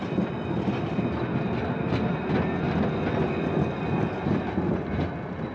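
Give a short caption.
A train passing slowly.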